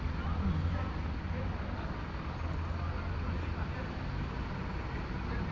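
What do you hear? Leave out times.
Outdoor background noise.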